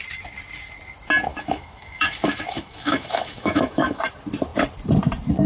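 Metal lid lifter clinking against the handle of a cast iron Dutch oven lid as the coal-covered lid is lifted off: a run of light metal clinks and knocks, with a few duller knocks near the end.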